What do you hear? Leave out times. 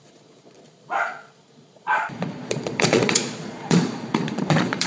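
Paper booklet being handled: a few soft knocks and page flips.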